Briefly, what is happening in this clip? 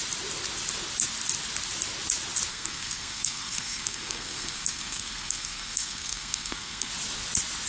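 Metal circular knitting needles (size 3) clicking against each other as stitches are knitted.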